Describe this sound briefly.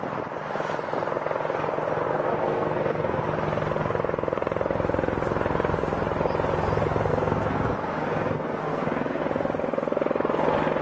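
Apache attack helicopter's rotor and turbine engines running as it approaches and hovers.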